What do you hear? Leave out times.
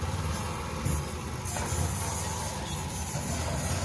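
Portable concrete mixer's small engine running steadily.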